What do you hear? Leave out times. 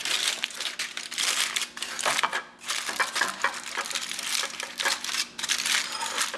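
Aluminium foil crinkling and crumpling as it is folded and crimped by hand into a packet, in stretches with a few brief pauses.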